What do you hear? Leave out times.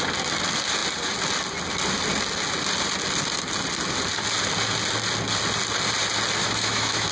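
Heavy rain pelting a car's roof and windshield, heard from inside the cabin: a dense, steady patter, with a low hum of the moving car underneath at times.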